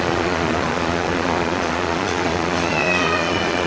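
A steady background hiss. About three seconds in comes a brief high-pitched cry with a slight downward slide in pitch, like a meow.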